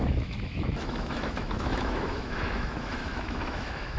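Enduro mountain bike descending a dirt forest trail: knobby tyres rolling over the ground and wind rushing over the microphone make a steady rumbling hiss, with light clicks and rattles from the bike.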